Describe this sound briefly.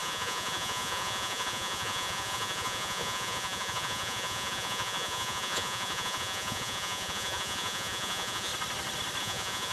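Metal lathe running steadily while taking a light turning cut on a steel bar.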